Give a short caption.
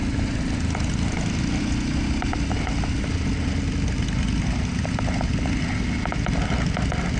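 Cruiser motorcycle's engine running steadily at road speed, heard close up from the rider's position.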